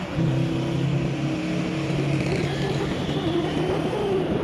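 Motor vehicle engine hum with wind and road rush, heard from a motorcycle riding up a hill road. The hum swells about half a second in as an SUV passes alongside, then fades over the next few seconds.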